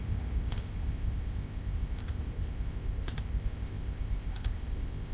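Computer mouse clicking four times, a second or so apart, over a faint steady low hum.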